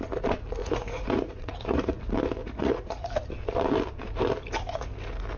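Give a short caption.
Hard, clear ice being bitten and chewed: a long run of sharp, irregular crunches and cracks as the chunks break up in the mouth.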